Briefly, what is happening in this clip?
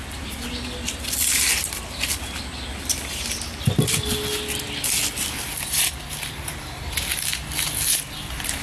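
Onions being peeled by hand with knives: dry papery onion skins crackling and tearing, and a plastic bag rustling, in irregular crisp crinkles.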